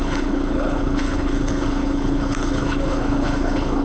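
Mercedes-Benz Citaro city bus engine idling steadily while the bus stands still, a constant low hum. There is a single sharp click about two and a half seconds in.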